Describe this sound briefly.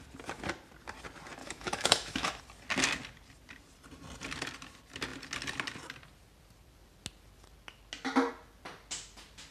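Cardboard packaging being handled: scattered sharp taps and knocks.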